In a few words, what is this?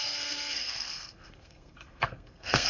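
electric screwdriver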